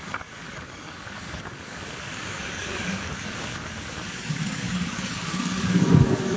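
Road traffic heard from a moving motorcycle: engines of nearby motorcycles and cars with wind on the microphone, growing steadily louder over the last couple of seconds.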